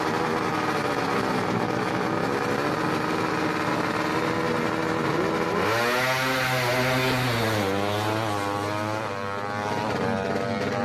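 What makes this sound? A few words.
motorcycle engine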